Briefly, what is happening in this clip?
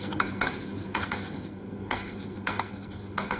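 Chalk writing on a chalkboard: an irregular string of sharp taps and short scratching strokes as letters are written.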